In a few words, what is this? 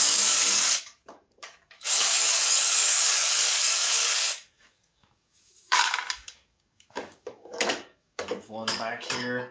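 power tool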